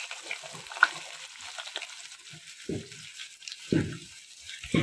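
Freshly added chopped onions sizzling faintly in hot sesame oil with whole spices in a kadai. From about three seconds in, a low thump comes roughly once a second.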